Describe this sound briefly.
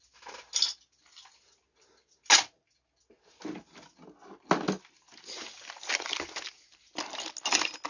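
Small metal clock parts clinking and rattling as they are sifted by hand in a plastic compartment box, in irregular bursts.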